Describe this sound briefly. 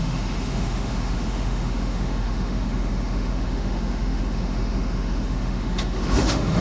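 Chrysler 361 big-block V8 in a Dodge D600 truck, its Carter BBD carburetor freshly rebuilt, idling steadily and smoothly ("purring"), heard from inside the cab.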